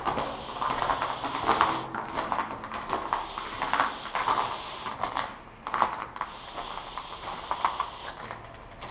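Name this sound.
footsteps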